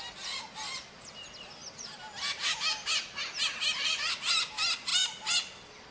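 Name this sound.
parrot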